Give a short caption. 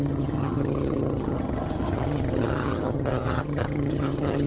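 Honda 400EX quad's single-cylinder four-stroke engine running under way on a dirt trail.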